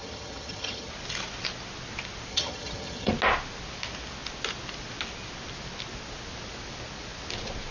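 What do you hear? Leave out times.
Masking tape being handled: pulled, torn and pressed down onto paper, giving scattered short crackles and taps.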